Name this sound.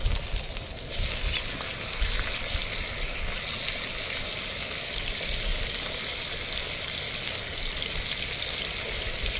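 frying steak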